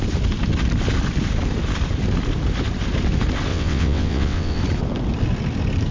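Wind buffeting the microphone of a camera on a moving bicycle, with rumble and scattered clicks from the tyres rolling over packed snow and ice.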